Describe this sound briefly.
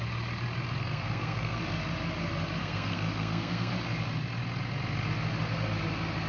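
Diesel engines of a Bobcat backhoe loader and a Mahindra DI tractor running close by, the engine speed rising and falling as the backhoe digs and loads soil into the trolley.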